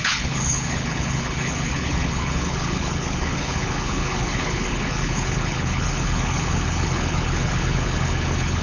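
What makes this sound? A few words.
electric hoist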